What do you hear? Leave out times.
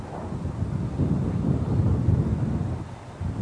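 Wind buffeting an outdoor microphone.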